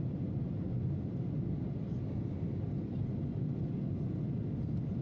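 Steady low rumble of a passenger airliner's engines and rushing air heard inside the cabin while the plane descends through cloud.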